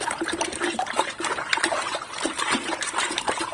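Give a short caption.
A hand swishing a small plastic toy through a tub of foamy soapy water.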